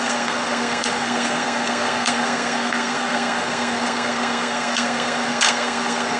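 A handful of sharp plastic clicks as a GoPro in its clear waterproof housing is worked loose from its packaging mount by hand; the loudest click comes about five and a half seconds in. Under them runs a steady hum with hiss.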